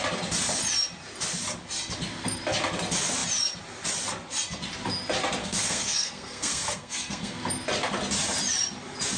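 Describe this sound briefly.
Automatic aluminium hinge making machine running through its punching, chamfering and cutting cycle.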